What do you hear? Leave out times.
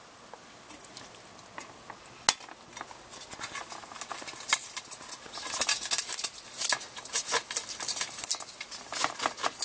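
Golden hamster crunching a flat-horn hissing cockroach inside a metal tin.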